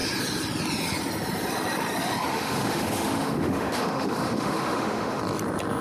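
Radio-controlled model aircraft engine passing by, its pitch sliding down, over a steady rumbling noise.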